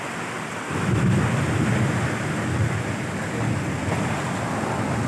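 Fast-flowing floodwater and rain making a steady rushing hiss, joined about half a second in by a low rumble that lasts to the end.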